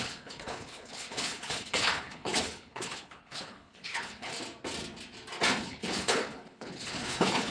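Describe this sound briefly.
A loose sheet-steel replacement floor pan being shifted and pressed into place in a car body: repeated knocks and clatters of the panel against the body.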